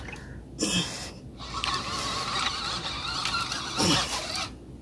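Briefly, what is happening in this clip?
Large conventional fishing reel being cranked under load as a heavy tusk is pumped up from deep water, a steady faint whirr, broken by four short low grunts of effort, each falling in pitch.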